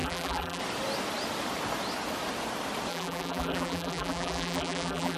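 Steady outdoor background hiss of open-air ambience, with a few faint, short high chirps in the first half.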